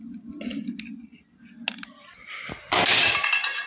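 Air rifle fired once about two and a half seconds in: a sudden sharp report that fades over about a second, after a few light handling clicks.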